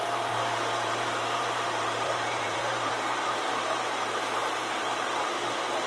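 VEVOR 13-inch benchtop thickness planer running steadily with no board feeding through, a constant motor and cutterhead hum between passes.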